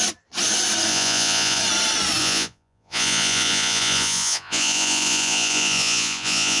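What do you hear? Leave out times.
A one-handed bar clamp clicking as it is squeezed tight, a quick run of clicks.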